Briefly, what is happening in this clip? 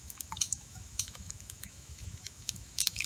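Small clicks and taps of a metal measuring spoon and a plastic soy sauce bottle being handled over an aluminium camp pot as soy sauce is measured out and tipped in.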